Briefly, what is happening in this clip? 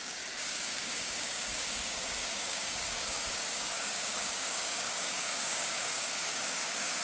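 Hyakuhiro Falls pouring into its plunge pool.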